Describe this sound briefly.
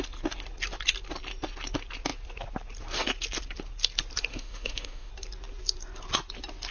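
Shrimp shells being cracked and peeled apart by fingers, close to the microphone: a dense run of small clicks and crackles.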